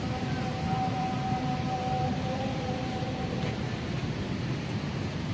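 Steady outdoor noise, heaviest at the low end, typical of wind on the microphone mixed with distant traffic. A faint held tone sounds over it and fades out about four seconds in.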